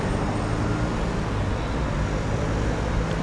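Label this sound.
road traffic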